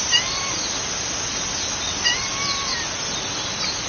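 Small kitten meowing twice, short high calls that rise and fall, the second longer than the first.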